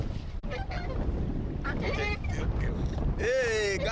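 Wind buffeting the microphone as a small boat moves over the water. Partway through, a man's voice breaks in laughing and exclaiming, loudest near the end.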